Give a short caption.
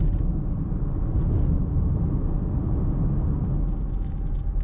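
Car driving: a steady, loud low rumble of engine and road noise.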